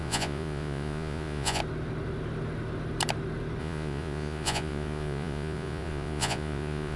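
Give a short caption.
Steady drone of a light piston aircraft's engine and propeller heard from inside the cabin, with about ten sharp clicks at uneven intervals.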